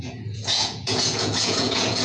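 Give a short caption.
A metal spatula scraping a cooking pan.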